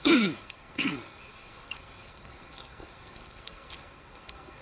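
A man clears his throat twice while eating: a loud one near the start and a shorter one about a second in, each dropping in pitch. Faint chewing follows.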